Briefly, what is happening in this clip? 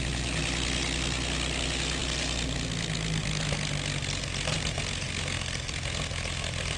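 A Panther tank's freshly rebuilt Maybach V12 petrol engine running steadily as the tank drives.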